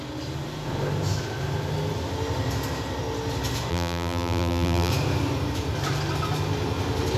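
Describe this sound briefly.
Cabin noise of an Iveco Urbanway 12 CNG city bus under way: a steady low engine and drivetrain hum with road noise.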